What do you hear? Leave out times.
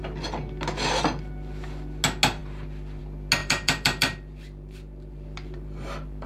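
A hand rasp scraping across a wooden carving blank to take off bulk.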